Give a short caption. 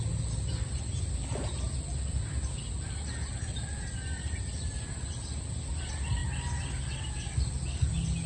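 Outdoor rural ambience: birds chirping now and then over a low rumble, with a steady high-pitched whine throughout.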